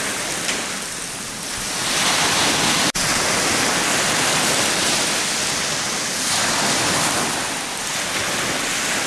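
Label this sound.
ocean waves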